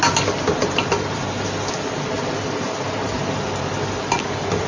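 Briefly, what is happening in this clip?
Serving spoon clinking and scraping against the pot and platter as biryani rice is dished out.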